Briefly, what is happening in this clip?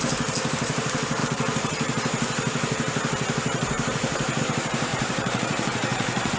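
Steady outdoor hiss.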